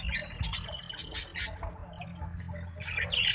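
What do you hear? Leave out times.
A flock of budgerigars chattering and warbling, many overlapping calls with repeated quick curved notes and frequent sharp, loud calls standing out.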